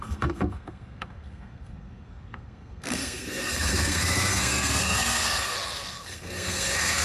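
A corded electric drill drilling out the stainless steel rivet that holds a Sunfish mast base. A few light clicks as the bit is set, then about three seconds in the drill spins up with a rising whine, eases off briefly and spins up again.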